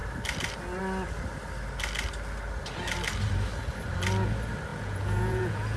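Short pitched animal calls repeated roughly once a second from the struggle over the topi kill, with a few sharp clicks and a steady low hum underneath.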